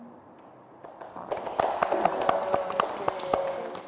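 A small group clapping, starting about a second in.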